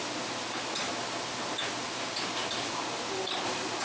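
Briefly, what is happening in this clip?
Logs burning in a wood stove, crackling faintly.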